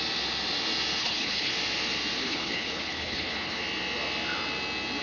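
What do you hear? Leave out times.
Steady fan noise of a UV flatbed printer running with its perforated vacuum bed, an even rushing sound with a faint hum and no breaks.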